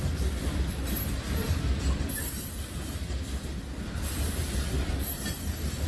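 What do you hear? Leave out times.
Freight cars of a BNSF train rolling past: a steady rumble of steel wheels on rail, with high-pitched wheel squeal coming and going.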